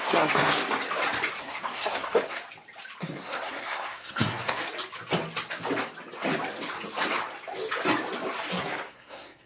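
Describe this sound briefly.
Bathwater sloshing and splashing irregularly as an English bulldog wades around in a tub.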